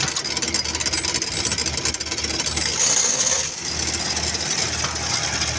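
Brick-making machine running steadily under engine power, its engine knocking and its chain drive and conveyor rollers rattling. There is a brief louder, high-pitched rush about two and a half seconds in.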